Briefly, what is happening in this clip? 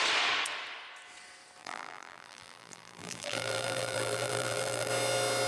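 Electric motor and pump of a car scissor lift's hydraulic power unit.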